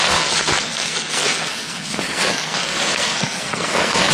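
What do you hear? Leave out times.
Irregular crunching and rustling in cold, dry snow, a dense crackle with scattered small crunches and no steady rhythm.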